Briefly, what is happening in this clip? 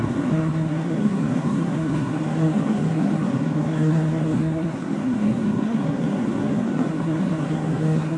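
2013 Sanger V237 wake boat's inboard engine running at a steady hum at surf-wave speed, mixed with the rush of the wake behind the boat.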